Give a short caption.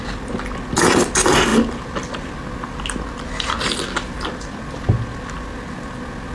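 A person biting and chewing whole fish in spicy sauce.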